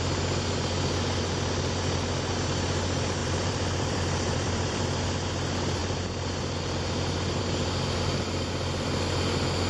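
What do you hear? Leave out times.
Heavy vehicle engine idling with a steady low hum.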